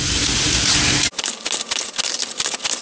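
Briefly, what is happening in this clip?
Tarot cards being drawn from the deck and laid on the table.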